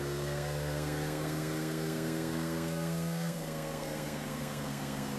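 Honda ADV160's single-cylinder scooter engine held at full throttle on a chassis dyno, its pitch climbing slowly through the top of the rev range during a power run. A little over halfway through the throttle is shut and the engine and rollers wind down, the pitch falling.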